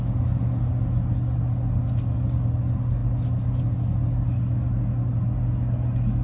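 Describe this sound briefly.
Steady low mechanical hum, with faint soft taps now and then as fingertips pat face oil into the skin.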